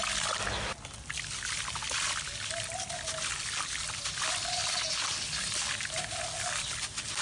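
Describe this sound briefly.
Hands crumbling and squeezing gritty cement and sand in a plastic tub with water.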